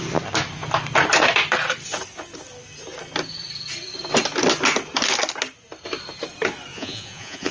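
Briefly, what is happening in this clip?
Plastic body panels of a Yamaha Vega ZR motorbike being pulled and pried off.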